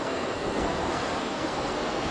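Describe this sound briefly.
Rough surf breaking and washing against a rocky shoreline, with wind buffeting the microphone.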